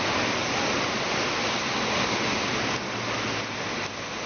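Heavy downpour: a steady hiss of rain falling on the street and pavement, with cars passing on the wet road. It eases slightly about three seconds in.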